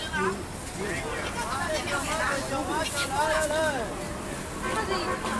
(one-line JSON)
{"title": "Flushing, Queens, NY, USA - Sidewalk Life Outside Main Street Food Court", "date": "2017-03-04 12:20:00", "description": "Sidewalk life outside Main Street Food Court, including a good example of the continual airplane traffic overhead", "latitude": "40.76", "longitude": "-73.83", "altitude": "12", "timezone": "America/New_York"}